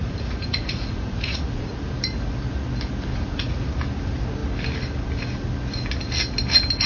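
Cast-iron gears of a Buffalo Forge hand-cranked blower clinking as they are turned by hand. Scattered faint metallic clicks build into a quick run of clinks near the end.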